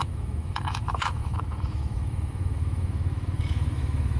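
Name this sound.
fuse puller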